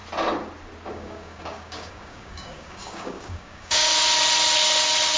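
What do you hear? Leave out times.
Scattered knocks and clanks as the old axe head is handled and clamped in a steel bench vise.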